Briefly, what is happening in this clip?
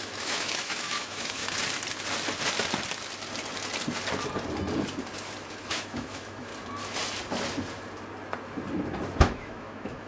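Water at a boil in a pot on a gas stove, bubbling and crackling steadily, with a sheet of deep-fried tofu (aburaage) in it being blanched to draw out its oil.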